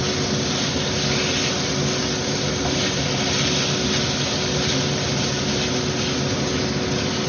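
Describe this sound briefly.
Diced chicken sizzling steadily in hot oil in a nonstick frying pan, turned now and then with a spatula, over a steady hum.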